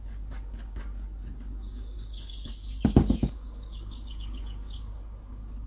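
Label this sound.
plastic container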